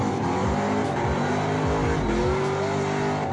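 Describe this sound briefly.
Drift car sliding sideways at full throttle, its engine note rising and falling in pitch over and over, with tyres squealing.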